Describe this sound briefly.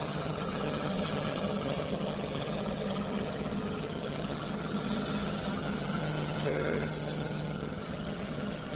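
Miniature hand-built V12 engine in a scale model tank running steadily, its speed rising and falling several times.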